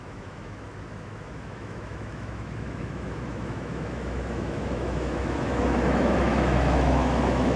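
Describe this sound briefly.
A motor vehicle passing on a nearby road.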